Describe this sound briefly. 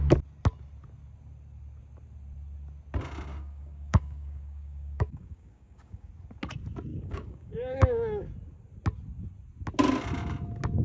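Basketball bouncing on a hard outdoor court.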